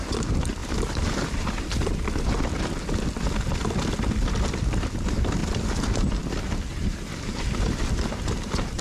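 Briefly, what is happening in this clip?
Mountain bike rolling downhill over a wet, muddy, leaf-strewn trail: a steady rumble of tyres on the ground, with many short rattles and clicks from the bike over bumps, and wind on the microphone.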